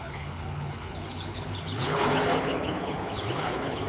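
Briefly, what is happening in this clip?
Monster truck engine revving hard.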